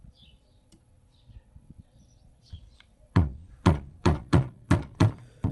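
A small log with an Opinel knife blade set in its end is knocked hard against a wooden deck, about eight sharp wooden thunks in quick succession in the second half, driving the blade in to split the wood. Before that there is only faint handling.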